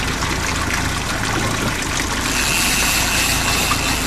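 Steady wash of sea water around a small open fishing boat. About halfway through, a faint high steady whine joins in.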